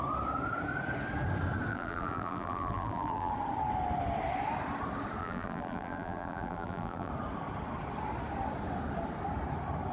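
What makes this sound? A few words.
fire truck siren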